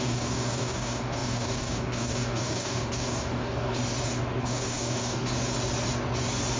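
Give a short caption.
Aerosol spray-paint can hissing in repeated bursts of varying length, with brief pauses between passes, over a steady low hum.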